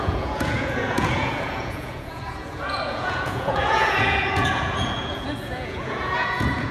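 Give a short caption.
A basketball being dribbled on a hardwood gym floor during a game, its bounces mixed with spectators' voices shouting and cheering.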